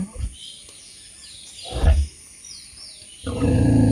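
A 100 kg sow grunting in long, low, rough grunts: one ending just after the start and another beginning about three and a half seconds in, with a short, sharp, louder sound about two seconds in.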